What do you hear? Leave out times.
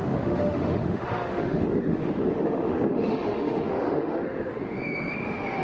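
Roller coaster train rolling along its steel track, with steady wheel rumble and rattle.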